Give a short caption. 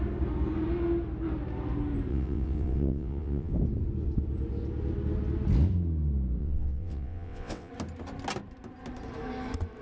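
Formula Monza single-seater's engine running while the car is stopped, its revs rising and falling.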